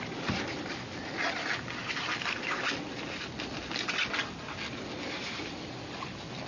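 Dry grass and straw rustling and crackling in irregular little clicks as border collie puppies scamper over it after a training flag dragged along the ground.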